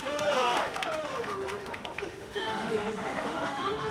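Several people talking at once: overlapping chatter of voices, with no single clear speaker.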